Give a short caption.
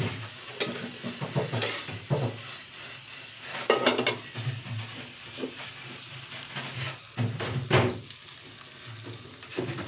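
Baghaar of small dried red chillies, onion and spices sizzling and crackling in hot oil in a small saucepan, spitting in irregular bursts, with a few clinks of metal against the pan.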